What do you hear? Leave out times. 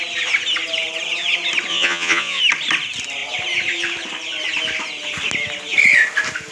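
A flock of chickens calling steadily: low clucking under a dense chorus of short, high peeping calls.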